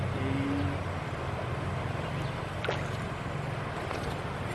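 Shallow river water running over rocks close to the microphone, a steady rush with a low rumble. A single sharp click about three seconds in.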